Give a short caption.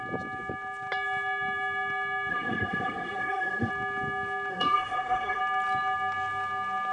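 Crystal and metal singing bowls ringing with long, overlapping held tones.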